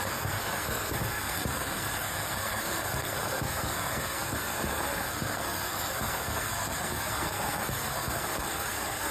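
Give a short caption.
Sugar syrup boiling hard in a pot with paneer balls cooking in it, a steady bubbling and crackling.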